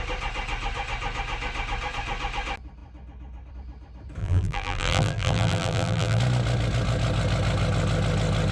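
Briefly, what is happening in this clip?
2005 Ford F350's 6.0 Powerstroke V8 turbodiesel cranking over at length on the starter.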